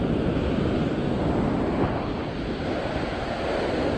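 Rough surf breaking and washing over a rock ledge, a steady rush of white water.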